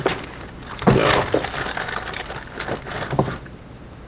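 Handling noise as carrots are taken from their plastic bag: rustling with a few knocks, the sharpest about a second in.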